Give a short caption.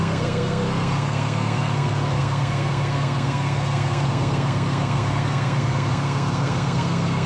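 Lawn Chief garden tractor's Briggs & Stratton engine running steadily as the tractor is driven.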